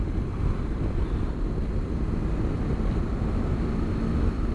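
Steady wind rush and turbulence on the microphone of a Honda ST1100 Pan-European motorcycle at riding speed, with the bike's V4 engine running faintly underneath.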